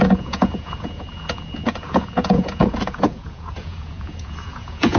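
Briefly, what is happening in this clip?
Plastic clicks and knocks as the coiled hose and spray head of a camper van's outdoor shower are pulled out and handled.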